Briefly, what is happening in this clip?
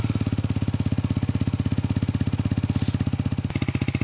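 2012 KTM Duke 125's single-cylinder four-stroke engine, breathing through its modified stock exhaust, starts up and idles steadily.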